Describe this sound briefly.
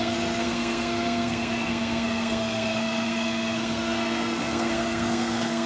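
John Deere 6145 tractor engine heard from inside the cab, running steadily under the load of a 27-row planter on a slope: a constant drone with a held hum.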